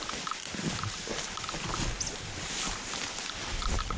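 Footsteps and rustling of someone walking through long grass on a dirt track, with low wind rumble and scattered faint clicks and short high chirps.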